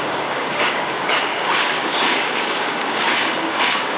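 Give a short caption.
EP1M electric locomotive and its passenger coaches rolling past on arrival at a station.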